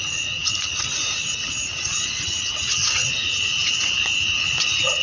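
Night insects calling: a steady high-pitched drone under a higher trill pulsing about four or five times a second. Over this come scattered footsteps and the brush of grass, with one sharp click near the end.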